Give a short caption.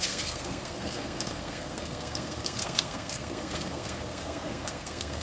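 Water boiling in a nonstick pan around blocks of instant noodles: a steady bubbling, with a few short bursts of crackly popping.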